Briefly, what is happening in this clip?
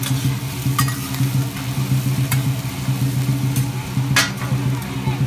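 Two metal spatulas scraping and clinking on a large flat griddle as a crispy shellfish omelette (hoy tod) fries and sizzles.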